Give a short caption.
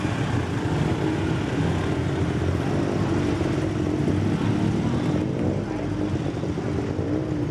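Small motorcycle engine running close by as it rides through city traffic, its pitch rising and falling with speed, with other engines and street noise around it.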